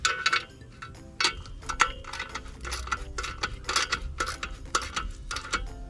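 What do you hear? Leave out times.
Ratchet wrench clicking in short irregular bursts, with metal clinks of the socket, as the clutch pressure plate bolts are run in against the flywheel.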